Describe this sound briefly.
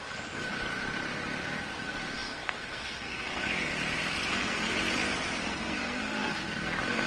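Yamaha R15 V3's single-cylinder engine running at low speed.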